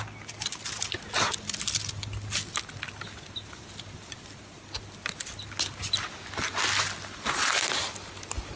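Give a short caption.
Small twig-bundle fire crackling, with scattered sharp snaps and pops as the dry twigs catch.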